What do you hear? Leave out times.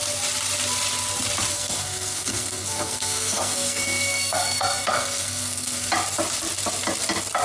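Fried rice sizzling in a hot wok while a spatula stirs and scrapes it, with sharp clicks of the spatula against the pan.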